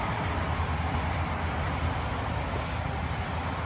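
Steady outdoor background noise: a low rumble with an even hiss above it.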